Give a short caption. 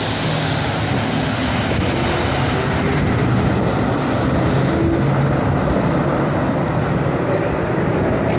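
Car engines running at low speed.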